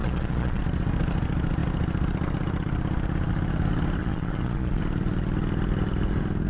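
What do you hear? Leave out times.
Kawasaki VN800's V-twin engine running under way on the road.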